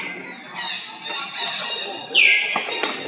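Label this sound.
animal call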